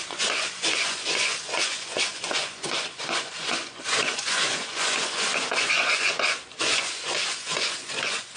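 Dry cornflakes rustling and crackling as a spoon stirs them into a stainless steel pot to coat them in a peanut butter and corn syrup mixture, with frequent irregular clicks and scrapes of the spoon against the pot.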